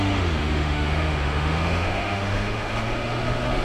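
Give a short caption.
BMW S1000RR's inline-four engine running under way.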